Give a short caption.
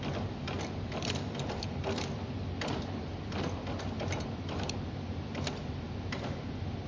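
Tea bag packing machine running.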